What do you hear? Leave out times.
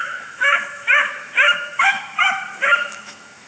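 A pack of hounds baying on a run.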